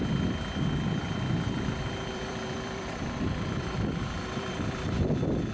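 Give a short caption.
JCB 3CX 4x4 backhoe loader's diesel engine running steadily while the backhoe arm is operated.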